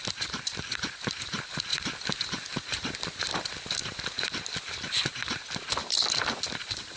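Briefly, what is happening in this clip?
Quick, irregular, faint clicking and light rattling from the camera wearer's movement along a concrete sidewalk.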